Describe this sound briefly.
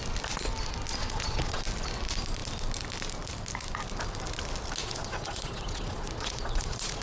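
Close handling of raw whole chickens as they are trussed onto a spit with wire: scattered wet clicks and crackles, with a low rumble underneath.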